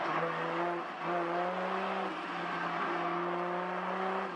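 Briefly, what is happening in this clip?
Turbocharged 2JZ straight-six engine of a Toyota 86 running at moderate revs, heard from inside the cabin. Its pitch steps gently up and down.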